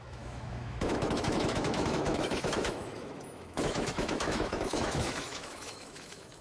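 Patchett 9 mm submachine gun firing two long bursts on full automatic. The first burst comes about half a second in and lasts nearly two seconds; after a short pause, a second burst lasts about a second and a half.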